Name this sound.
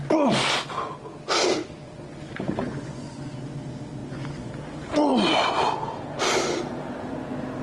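grunt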